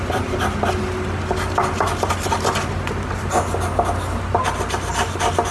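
Colored pencil drawing quick short strokes on paper: a faint, irregular scratching, with one sharper tick about one and a half seconds in.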